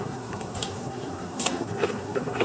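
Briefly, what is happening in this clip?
Close-miked chewing of a chicken Caesar salad, with irregular small crunches and mouth clicks.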